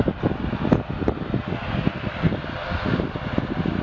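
Twin PW127-series turboprop engines of an ATR 72-600 running as it taxis on the runway, a steady fan-like hum. Loud, gusty low rumble of wind on the microphone lies over it.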